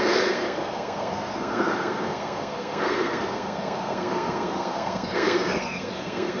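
A person breathing and sniffing through the nose close to the microphone, a short breath every second or two, over a steady hiss.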